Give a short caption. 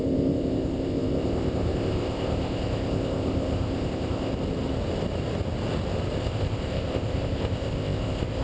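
Ford Shelby GT500's supercharged 5.4-litre V8 accelerating out of a corner.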